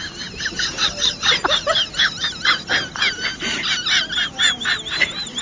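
Bird chirping: a quick, steady run of high warbling notes, several a second, with short chirps between them.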